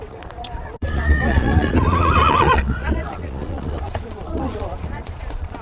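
A horse whinnying once about half a second in: a call of nearly two seconds that starts high, drops and wavers, with people talking around it.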